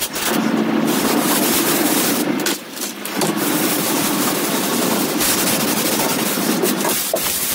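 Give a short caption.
Cloth rag wiping finish onto a wooden chest top: soft rubbing and rustling, with a few light knocks and clicks.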